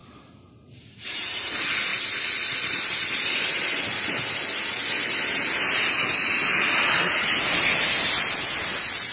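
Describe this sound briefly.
Nitrogen hissing out of a refrigeration system as its pressure-test charge is vented before evacuation.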